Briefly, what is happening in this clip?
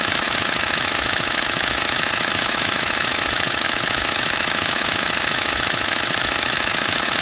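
Canon EOS-1D X Mark II mirror and shutter firing in continuous high-speed burst: a rapid, even, unbroken mechanical clatter of shutter actuations.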